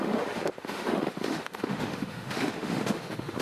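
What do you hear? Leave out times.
Boots crunching on packed snow.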